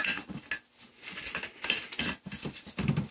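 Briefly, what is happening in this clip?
Irregular clinks, clicks and knocks of glass liquor bottles and plastic pour caps being handled and seated upside down in a tap machine.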